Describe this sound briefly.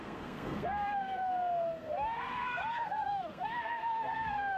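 White-water river rapid rushing and splashing steadily around an inflatable raft.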